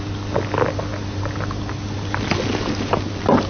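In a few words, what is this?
drinking glass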